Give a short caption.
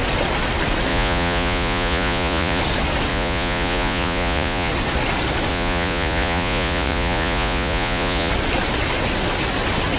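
Outdoor ambience of insects keeping up a steady high chirring.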